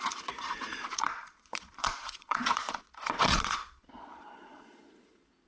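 A thin plastic protective sleeve being pulled out from between an electric motor's rotor and stator: crackling and scraping with a string of sharp clicks for about four seconds, then a faint rustle that dies away.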